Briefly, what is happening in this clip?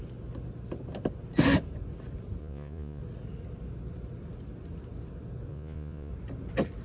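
A cordless drill/driver running in a few brief bursts as it works the screws of a coach door hinge.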